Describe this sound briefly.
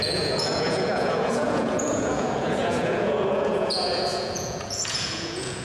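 Basketball game in a large reverberant hall: sneakers squeaking in short, high chirps on the hardwood court, a ball bouncing, and players' voices echoing.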